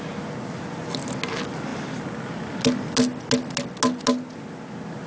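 Ratchet wrench with a socket on an anchor nut, clicking sharply six times in a little over a second with a brief metallic ring, starting about three seconds in.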